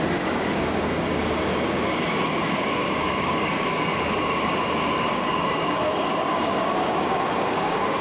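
Delhi Metro train at an underground platform, giving a steady, loud running noise with high whining tones. A faint whine rises in pitch in the second half.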